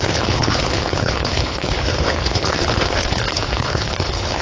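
Rain pattering on a tent, heard from inside: many irregular raindrop taps on the fabric over a faint steady hiss.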